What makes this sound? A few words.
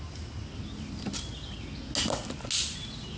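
golf disc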